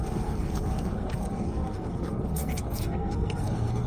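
Someone chewing food, with faint small clicks over a steady low background hum.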